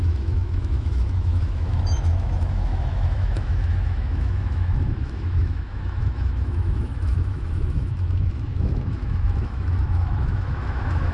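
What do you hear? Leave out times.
Steady low rumble of wind and road vibration on a camera riding on a bicycle climbing a mountain road.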